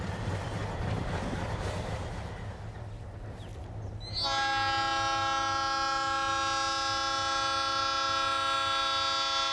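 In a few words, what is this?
train horn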